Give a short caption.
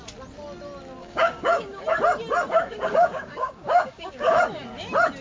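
Pembroke Welsh corgi puppies yipping and barking while they play-fight.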